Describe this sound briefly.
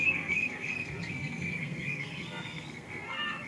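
A dense, continuous chorus of many wetland birds calling at once, short overlapping chirps and piping calls.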